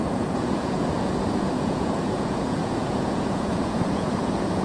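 Steady rush of a swollen, muddy river in flood, pouring over and around a low bridge that sits at the level of the riverbed.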